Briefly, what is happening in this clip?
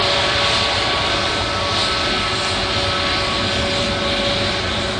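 Airbus A321neo's twin Pratt & Whitney geared turbofan engines running at low power as the airliner rolls along the ground.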